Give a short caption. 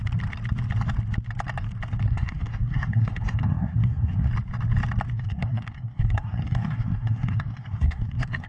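Mountain bike descending a fast dirt trail at speed: a continuous low rumble of wind buffeting the camera microphone and tyres on dirt, broken by frequent short rattles and knocks as the bike runs over stones and roots.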